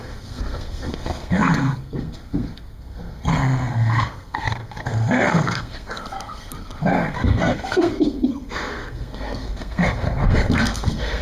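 Irish Terrier growling in irregular bursts while playfully guarding a stick, worked up and rambunctious. A cluster of sharp, loud short sounds comes a little past halfway.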